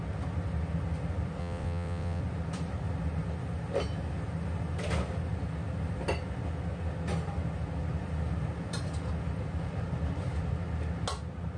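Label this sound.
cooking utensils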